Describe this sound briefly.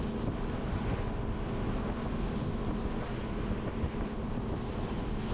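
Motorboat running at speed: a steady engine drone under the rush of water and spray along the hull, with wind buffeting the microphone.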